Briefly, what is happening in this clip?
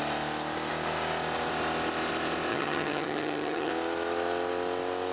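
Motorcycle engine running at road speed through a run of curves. Its pitch falls and climbs again several times as the throttle is rolled off and back on, over a steady rush of wind on the microphone.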